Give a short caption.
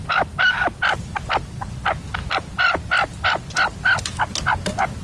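Red-legged partridges calling.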